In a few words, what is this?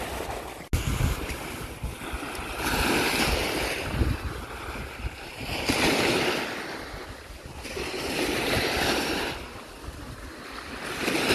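sea waves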